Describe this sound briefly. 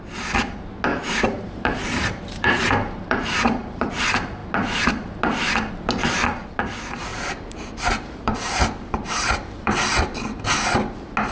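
Spokeshave shaving a turned wooden stool leg.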